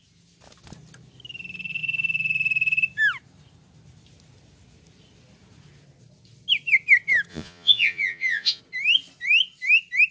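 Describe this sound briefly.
Common iora (cipoh) singing.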